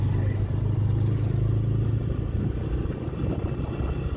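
Motorcycle engine running at a steady cruising speed while riding, a low even drone with road and wind noise over it.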